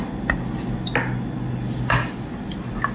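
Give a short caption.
Whipped cream being stirred into thick cooked custard in a stainless steel pot.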